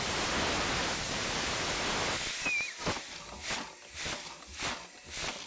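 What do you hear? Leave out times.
Antique 15 hp Acme steam engine running on compressed air, freshly oiled after more than 50 years idle.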